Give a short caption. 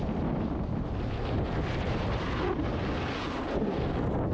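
Wind rushing hard over a moving camera's microphone while riding fast down a groomed slope, with the hiss and scrape of snowboard edges carving the snow swelling and fading through the turns.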